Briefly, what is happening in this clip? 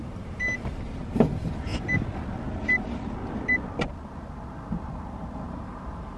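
A low steady vehicle rumble inside a parked car.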